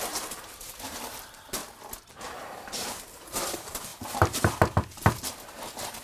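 Footsteps crunching on a gravel driveway, then a quick run of about five knocks on a front door a little over four seconds in.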